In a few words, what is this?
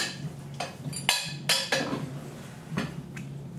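dishes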